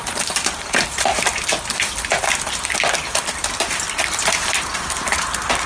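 Hens pecking spaghetti from a dish: faint, irregular taps and clicks of beaks striking the food and the dish, a few sharper pecks among them.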